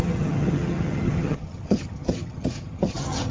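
A steady low rumble of outdoor street noise, then, after a cut about one and a half seconds in, four quick soft taps about a third of a second apart as cooked rice is scooped and pressed into a ball by hand.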